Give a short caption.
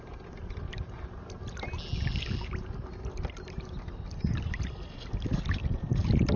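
Water splashing and slapping against the small hull of a radio-controlled sailboat as it sails through choppy water, picked up by a phone on its deck.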